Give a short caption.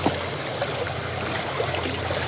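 Water lapping and trickling close by, a steady fluctuating wash with scattered small splashes, over a low hum.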